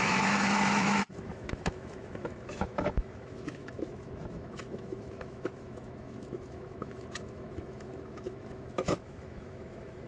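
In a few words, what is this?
food processor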